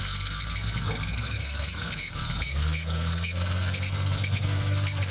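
Off-road 4x4's engine running at low revs, its note stepping up about two and a half seconds in and falling back near the end.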